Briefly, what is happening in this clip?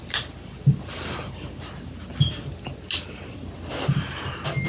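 Close-up eating sounds: chewing a mouthful of burrito.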